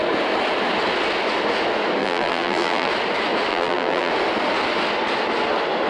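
New York City subway Q train cars running past close by along the platform. Its wheels on the rails make a loud, steady rushing noise.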